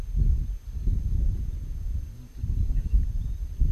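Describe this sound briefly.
Wind buffeting the camera microphone: a low rumble that swells and drops in irregular gusts.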